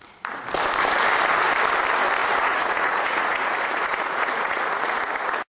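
Audience applauding, the clapping rising quickly about half a second in to a steady dense patter, then cut off abruptly about a second before the end.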